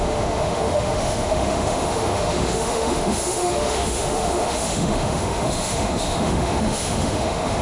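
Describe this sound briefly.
ED4MK electric multiple unit running along the line, heard from inside the carriage: a steady rumble of wheels on rail with a continuous mid-pitched hum, and occasional light clicks.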